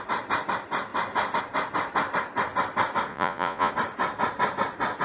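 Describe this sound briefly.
Durango & Silverton No. 476, a K-28 2-8-2 narrow-gauge steam locomotive, working hard: a quick, even beat of exhaust chuffs that grows steadily louder as the train approaches.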